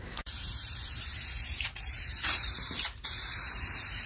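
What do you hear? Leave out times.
Aerosol can of spar urethane spraying onto a wooden paddle blade.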